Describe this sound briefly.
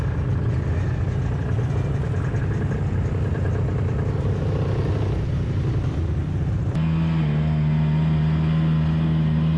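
Yamaha Bravo snowmobile's two-stroke engine running.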